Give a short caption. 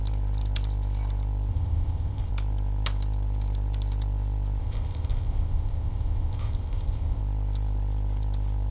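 Computer keyboard typing, short runs of key clicks, over a steady low hum.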